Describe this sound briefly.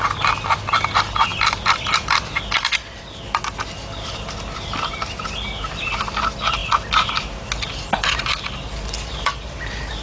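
A ratchet clicking in quick runs, with scattered metal clinks, as the bolts holding the filter to an automatic transmission's valve body are removed.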